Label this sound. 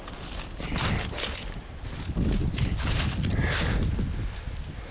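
footsteps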